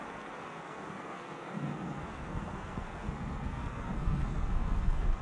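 Heavy rain pouring steadily during a thunderstorm, with a deep rumble of thunder coming in about two seconds in and growing louder toward the end.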